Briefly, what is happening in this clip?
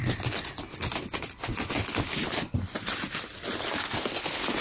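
Plastic bubble wrap crinkling and rustling as it is pulled and unwrapped off a boxed kalimba.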